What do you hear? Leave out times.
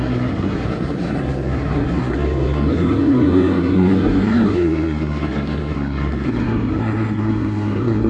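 2007 Honda CRF250R's four-stroke single-cylinder engine being ridden hard. Its pitch climbs and falls again and again as the throttle is opened and rolled off.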